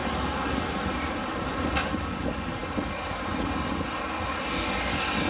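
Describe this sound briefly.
Passing road traffic and wind rushing over a phone's microphone while riding a bicycle beside a busy road.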